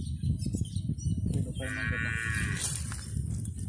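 A single drawn-out animal call, starting about two seconds in and lasting about a second, over a steady low rumble of wind on the microphone.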